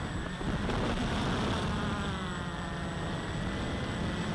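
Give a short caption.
Walkera QR X350 quadcopter's brushless motors and propellers whining, heard close up from the onboard camera.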